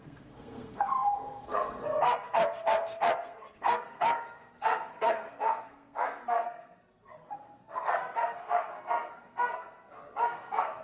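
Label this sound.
dog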